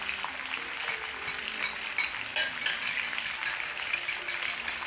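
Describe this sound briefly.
Fork beating raw eggs in a glass bowl.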